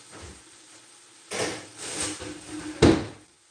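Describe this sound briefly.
Onions simmering faintly in a stainless stockpot, under scattered knocks and clatters of a freezer door and containers being opened, shut and handled off to one side.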